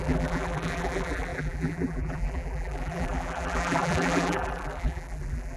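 Small sea waves washing up onto a sandy beach, with strong wind rumbling on the microphone. A wave swells into a louder wash about four seconds in.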